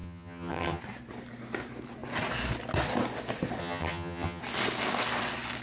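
A pocket knife slitting packing tape on a cardboard shipping box, then the cardboard flaps being pulled open: a sharp knock at the start, scattered clicks, and scraping and rustling of cardboard and plastic that grows busier toward the end.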